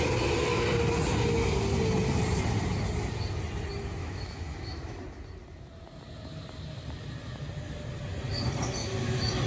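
Meitetsu electric trains passing. The running noise of one train fades as it pulls away, dipping to its quietest about six seconds in, then grows louder as the next train approaches near the end.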